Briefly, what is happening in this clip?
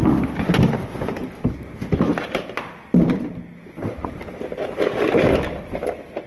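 Rummaging through a cardboard box: clear plastic bags crinkling, cardboard flaps rustling and objects knocking against each other.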